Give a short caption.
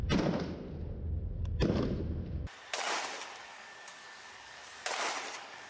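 Small-arms gunfire from soldiers' rifles and a machine gun: irregular single shots and short bursts, each trailing off in an echo.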